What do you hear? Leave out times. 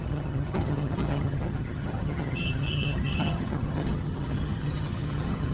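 Off-road vehicle's engine and tyres heard from inside the cabin while driving: a loud, steady low drone.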